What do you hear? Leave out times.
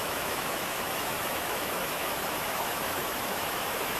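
Loup of Fintry waterfall on the River Endrick.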